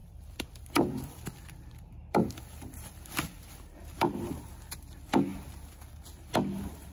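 A new Lamaca bushcraft axe chopping into a felled birch trunk: seven sharp blows, about one a second.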